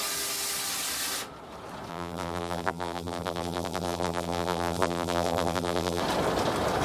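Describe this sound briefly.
Old sawmill machinery working a log on the carriage.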